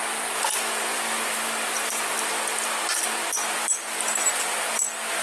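Small metal clinks as loose valve cover bolts and parts are handled on a KTM four-stroke engine's aluminium cylinder head: about six sharp clicks at uneven intervals, over a steady low hum.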